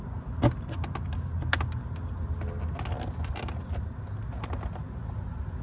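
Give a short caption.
Irregular light plastic clicks and rattles from a car's interior door trim panel being worked loose at the inside door handle.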